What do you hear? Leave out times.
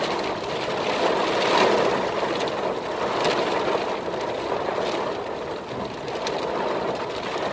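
Heavy rain hitting the roof and windshield of a car, heard from inside the cabin, with the car's engine running underneath; the rain swells and eases a little.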